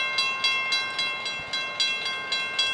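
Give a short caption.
Railroad grade-crossing warning bell ringing continuously in rapid, evenly spaced strikes, its metallic ring sustained between strikes.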